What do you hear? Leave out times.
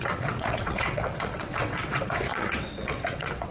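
Steel spoon beating eggs with chopped onion and spices in a glass bowl, clinking quickly and repeatedly against the glass with wet stirring.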